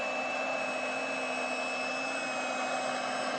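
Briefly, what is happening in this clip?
Radio-controlled Liebherr excavator model with a grapple-saw head working.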